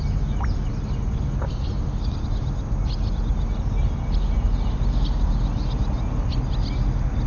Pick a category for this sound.
Soundscapes > Urban